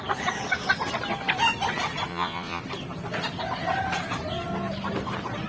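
Chickens clucking, with a longer drawn-out call from about two and a half to four and a half seconds in.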